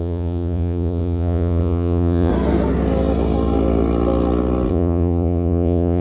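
Small motorcycle engines revving as the bikes are ridden through sand, the pitch rising about two and a half seconds in. A low bass tone that steps in pitch runs underneath.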